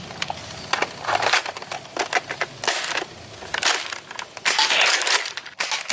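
Nerf Elite 2.0 Echo dart blaster being primed and fired: a string of sharp plastic clacks and snaps at an uneven pace as the priming slide is racked and darts are shot.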